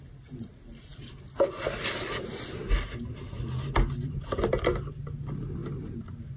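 Handling noise from a urethane resin terrarium decoration and a clear acrylic enclosure: a sharp click, then a second or so of plastic scraping. A knock follows, then a quick cluster of clicks as the resin piece meets the plastic box.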